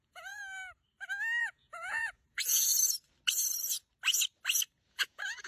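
Baby rhesus macaque giving distress calls: three clear, arched, whistle-like coos, then about six short, harsh, shrill screeches.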